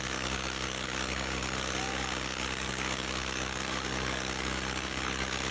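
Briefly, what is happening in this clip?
Diesel engine of a Hindustan 60 tractor running. It starts with distinct, slow, even firing pulses.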